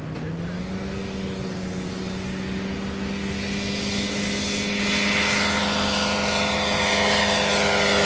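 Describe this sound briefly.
Rotax 582 two-stroke twin engine of a modified Robertson B1-RD ultralight running at power as the plane flies past.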